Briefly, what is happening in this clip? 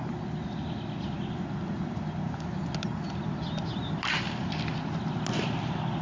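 Three sharp cracks of a baseball being struck or caught during infield practice.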